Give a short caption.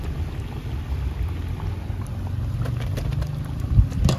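Samosas deep-frying in hot oil in an aluminium pot, the oil sizzling and bubbling steadily.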